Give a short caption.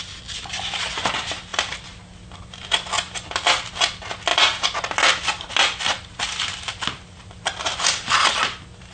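Craft knife with a dull blade cutting through foam board: repeated short, scratchy strokes of the blade dragging and tearing through the foam, with brief pauses between and a few sharp clicks.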